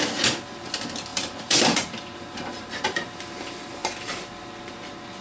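A 2008 Mac Pro's optical drive ejecting its tray at startup, triggered by holding the mouse button: a few light clicks, then a short mechanical clatter about one and a half seconds in and a couple of softer ticks. Under it runs the faint steady hum of the computer.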